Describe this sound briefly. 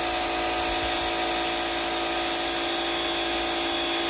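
Pressure washer spraying a wooden seat: a steady hiss of the jet over the even whine of the pump motor.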